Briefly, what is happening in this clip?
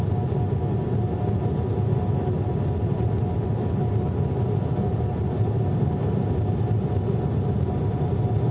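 Airliner turbofan engines at takeoff power, heard inside the passenger cabin: a steady low rumble with thin, steady whine tones on top.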